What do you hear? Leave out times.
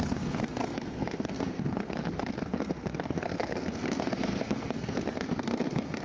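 Many fireworks and firecrackers going off at once: a dense, unbroken crackle and popping with no pause.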